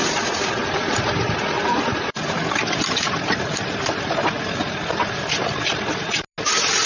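Workshop work noises: scattered sharp taps and clicks over a low rustling, then a loud hiss starting about a second before the end.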